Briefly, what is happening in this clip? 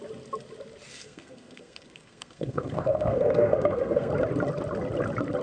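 A scuba diver's exhaled breath bubbling out of the regulator, recorded underwater.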